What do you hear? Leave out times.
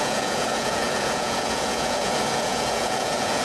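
Hair dryer blowing steadily to dry wet watercolour paint on the paper.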